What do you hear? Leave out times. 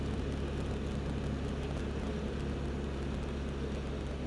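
L-13 Vivat motor glider's piston engine and propeller running with a steady drone, heard inside the cockpit, with a constant hiss over it.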